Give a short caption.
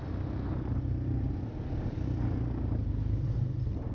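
ATV engine running steadily under way on a trail, its level rising and falling a little.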